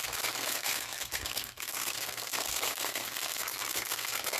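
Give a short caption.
Plastic bags crinkling as they are handled, a continuous crackly rustle with a few brief pauses.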